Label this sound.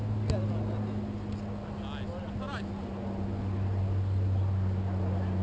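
motor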